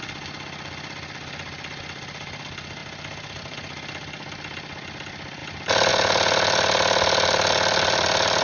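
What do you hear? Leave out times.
Wilesco D222 electrically heated twin-cylinder model stationary steam engine running steadily.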